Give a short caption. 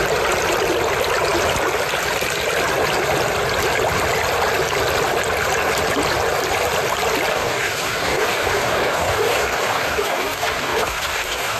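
River water rushing steadily over a weir of stacked riverstones just below the surface, breaking white over the stones.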